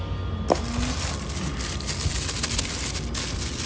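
Plastic bag packaging crinkling and rustling as a wrapped lamp part is handled, starting about half a second in with a short sharp sound.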